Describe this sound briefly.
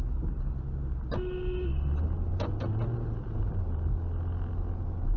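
Car cabin road and engine noise picked up by a dashcam: a steady low hum, opening with a loud, harsh burst of noise.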